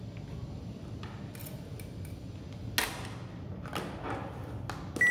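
Washing machine control board's buzzer gives a single long, steady, high beep near the end, the error alarm that goes with the 'FA' (pressure-switch) code on its display. Before it come a few light clicks and knocks from handling the board and probes, one louder about two and a half seconds in.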